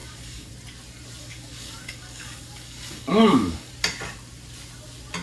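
Ground meat sizzling in a skillet as it is stirred with a spatula, with a single sharp tap about three and a half seconds in.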